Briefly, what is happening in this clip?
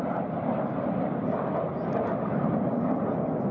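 Steady jet roar of the Red Arrows' BAE Hawk T1 jets flying in close formation.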